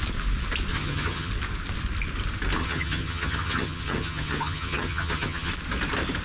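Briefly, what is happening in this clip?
Steady rain falling, with many separate drops ticking on surfaces and a few louder single drips now and then.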